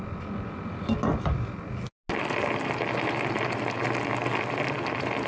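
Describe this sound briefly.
Dolmades simmering in water, lemon juice and olive oil in a stainless steel pot.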